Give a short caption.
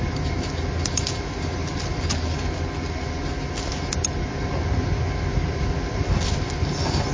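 Carbon rod arcing against a lead car-battery terminal post, melting lead to rebuild a broken post.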